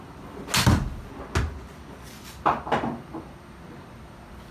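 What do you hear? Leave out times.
A golf club striking the ball in an indoor simulator bay.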